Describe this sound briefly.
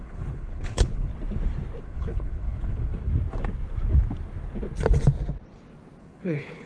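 Walking a portage trail with a canoe carried overhead: an uneven low rumble of footfalls and body movement against the camera, with a few sharp knocks from the canoe and its yoke.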